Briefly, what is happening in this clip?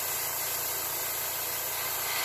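Airbrush hissing steadily as it sprays opaque black paint through a stencil onto a crankbait, over a steady low hum.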